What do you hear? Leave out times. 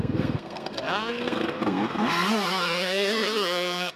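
Dirt bike engine running hard.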